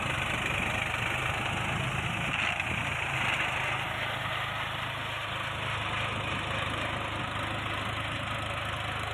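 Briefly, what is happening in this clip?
Kushal tractor's diesel engine running steadily under load as it pulls a rotary tiller through flooded paddy mud.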